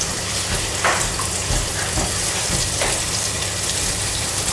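Minced garlic sizzling quietly in hot garlic oil in a nonstick wok, stirred with a silicone spatula, as it fries until fragrant and lightly browned.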